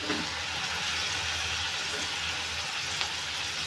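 Chopped brinjal pieces tipped into a steel kadai of frying onion and tomato, landing with a soft bump about a third of a second in, then a steady sizzling hiss of the frying.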